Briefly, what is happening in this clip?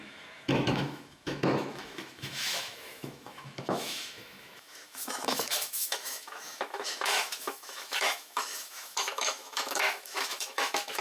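Wooden frame pieces knocking and clattering as they are handled and set on a workbench. A few dull thumps come first.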